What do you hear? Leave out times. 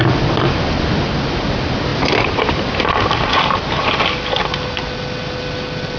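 Pencil sketching on a sheet of paper.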